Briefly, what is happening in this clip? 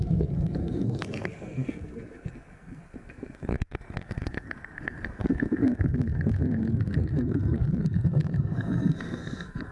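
A diver's exhaled air bubbling up past an underwater camera, in two low rumbling bursts.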